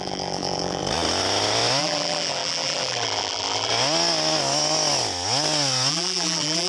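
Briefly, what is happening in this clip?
Husqvarna two-stroke chainsaw making a felling cut through a thick tree trunk. Its pitch wavers up and down as the engine labours in the wood.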